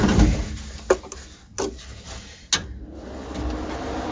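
Low rumble inside the cab of the V10-powered Kaiser Jeep M715 truck, with about five sharp clunks and clicks in the first three seconds, the loudest near the three-second mark, then a steadier stretch.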